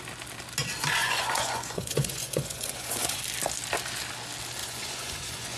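Beaten egg sizzling as it fries in oil in a pan while a spatula lifts and flips the thin omelette. A sharp knock about half a second in, the sizzle grows louder after it, and a few light taps of the spatula against the pan follow.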